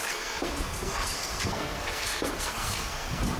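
Wind buffeting the microphone, an uneven low rumble, with a few faint light knocks.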